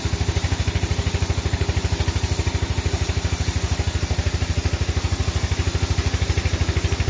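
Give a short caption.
Belt-driven band saw running steadily and cutting through a thick wooden board.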